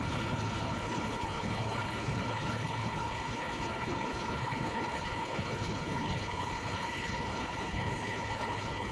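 Flatbed tow truck's winch running steadily as a crashed motorcycle is pulled up the tilted bed, a steady high whine over the truck's engine hum and street traffic; the whine stops near the end.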